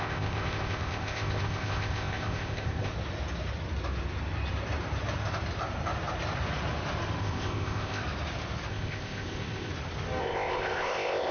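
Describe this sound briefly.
CSX coal train's hopper cars rolling slowly past: a steady low rumble of steel wheels on rail with scattered clicks.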